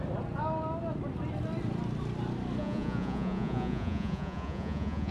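A vehicle engine running steadily close by, with people's voices over it.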